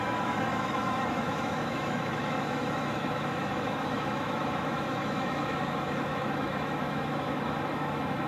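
A large engine idling: a steady hum that holds unchanged throughout.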